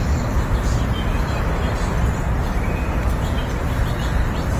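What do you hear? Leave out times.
A steady low rumble, with faint birds chirping here and there.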